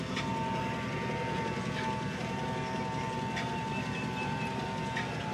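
Engine idling steadily, a constant low rumble with a steady high-pitched whine held over it.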